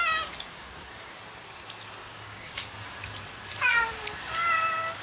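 Domestic cat meowing three times: one short meow at the start, then a meow falling in pitch about three and a half seconds in, followed quickly by another short meow.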